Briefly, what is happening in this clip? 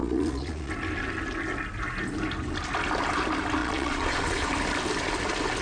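A click.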